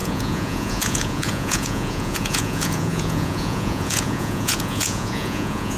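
Light plastic clicks and clacks of a stickerless 3x3 speed cube as its layers are turned by hand through an algorithm. The turns come in irregular bursts a few times a second.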